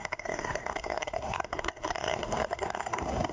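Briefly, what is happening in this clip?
Wind rushing over a handlebar-mounted action camera on a road bike at speed, with steady road vibration knocking through the camera mount.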